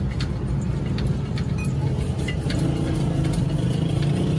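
A vehicle engine idling with a steady low rumble, with faint scattered light clicks over it.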